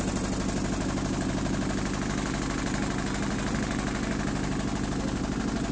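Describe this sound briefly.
Passenger boat's engine running steadily, a constant low engine hum with a fast rattle in it.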